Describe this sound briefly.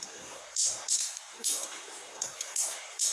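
Hand tools and small metal and plastic parts being handled and set down at a workbench: an irregular run of sharp clicks and clatter.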